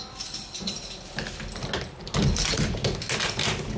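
Rapid, irregular clicking and tapping, sparse at first and then a dense run of quick clicks from about halfway through.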